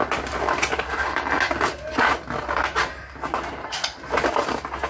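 Fingers picking and prying at a stiff cardboard box flap that won't open: irregular small taps, scrapes and clicks, the sharpest about two seconds in.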